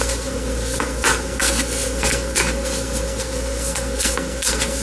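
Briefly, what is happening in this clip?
A tarot deck being shuffled by hand: soft, irregular card clicks and slaps throughout, over a steady low hum.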